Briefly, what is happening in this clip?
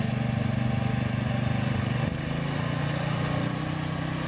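Tractor engines running in a parade: a small garden tractor's engine loudest as it passes close.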